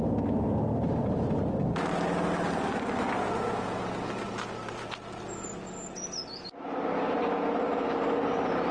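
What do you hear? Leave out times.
Alfa Romeo 145 Cloverleaf's four-cylinder Twin Spark engine running on the move, heard from inside the cabin.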